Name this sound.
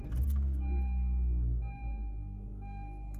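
car engine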